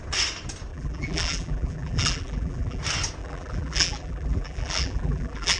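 Ursus tractor running steadily while pulling a seedbed cultivator with harrow sections and crumbler rollers through loose soil, with a regular rattle about once a second over the engine's steady sound.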